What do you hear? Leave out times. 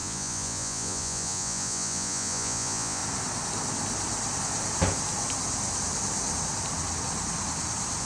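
Steady high-pitched insect chorus.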